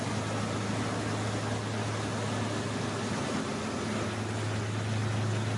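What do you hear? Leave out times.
Wirtgen W 2000 cold milling machine's diesel engine running steadily with a loud low drone while the machine mills the asphalt road surface.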